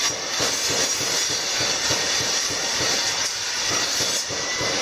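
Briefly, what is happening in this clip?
Handheld angle grinder running and grinding the steel of a curved parang machete blade, its whine wavering up and down in pitch as the disc bites and eases off.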